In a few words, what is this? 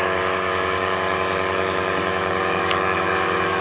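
paramotor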